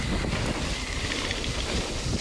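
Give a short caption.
Wind rushing and buffeting over an action camera's microphone on a Propain Tyee mountain bike descending a wet dirt trail, mixed with the rumble of its tyres rolling over the slippery ground. The noise is loud and rough, rising and falling with the terrain.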